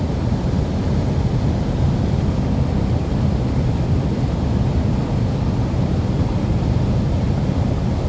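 Water pouring over a long concrete weir spillway and churning at its foot: a loud, steady, deep rush of falling water.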